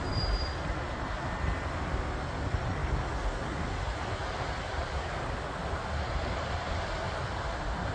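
Wind buffeting the microphone in gusts over the steady noise of cars driving past on the road.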